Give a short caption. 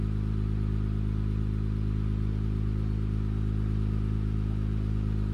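2016 Honda NSX's twin-turbo V6 idling steadily, an even low drone.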